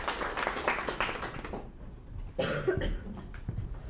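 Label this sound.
applause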